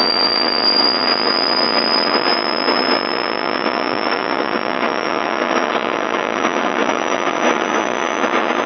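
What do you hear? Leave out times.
A pure sine tone sweeping slowly upward from about 2,000 to about 7,000 hertz, heard through a Galaxy DX2547 CB radio's receiver.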